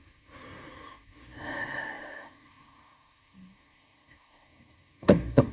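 A short breathy blow of air about one and a half seconds in, then two sharp knocks near the end as metal is struck at the aluminium sump cover of a Briggs & Stratton engine.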